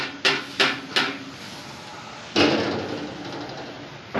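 Metal being hammered rapidly, about three ringing strikes a second, stopping about a second in. Then a loud crash with a long rushing tail, and a single sharp knock near the end.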